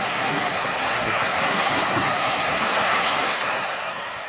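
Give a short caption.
Container freight train's wagons rolling past.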